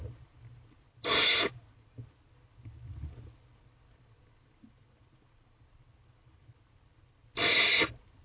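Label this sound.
barn owl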